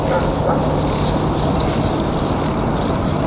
Utena district municipality, Lithuania - ice